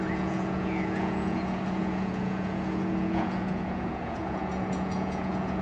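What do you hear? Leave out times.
Volvo wheeled and crawler excavators working: diesel engines running steadily under load with hydraulic whine.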